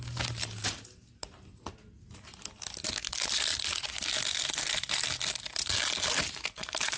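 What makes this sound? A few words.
card pack wrapper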